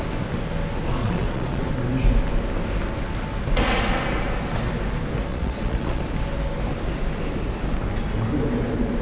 alleecenter hamm - walk-through to West entrance
walking from upstairs, down the stairs of the escalator, along the closed shops to the West entrance doors and out…